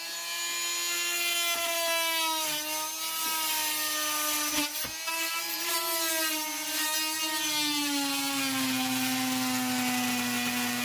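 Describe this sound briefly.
Oscillating multi-tool plunge-cutting into pine tongue-and-groove wall paneling.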